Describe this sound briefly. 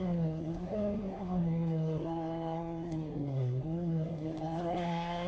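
Rally car engine heard from inside the cabin, driven hard on a stage: the revs climb and drop again and again as the driver accelerates, shifts and brakes.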